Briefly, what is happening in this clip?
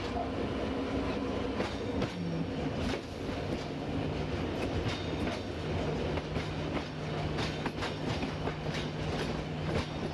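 LDH diesel-hydraulic shunting locomotive running through a yard, its wheels clicking over rail joints and points. A steady mechanical drone runs under it.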